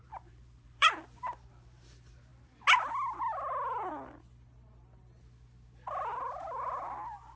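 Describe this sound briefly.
A sleeping puppy whimpering and yipping in its sleep: short sharp yips scattered through, between longer bending whines.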